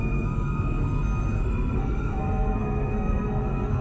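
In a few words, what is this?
fire engine siren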